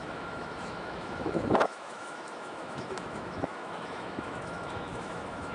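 Steady outdoor city ambience. About a second in, a brief loud rising noise close to the microphone cuts off suddenly, followed by a few faint clicks.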